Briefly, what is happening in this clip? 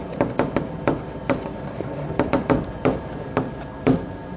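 Chalk tapping on a blackboard as lines are written.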